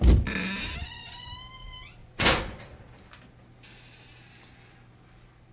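A door is pushed open with a thud and its hinge or closer squeals for about a second and a half, the pitch drifting slightly down. It then bangs shut about two seconds in.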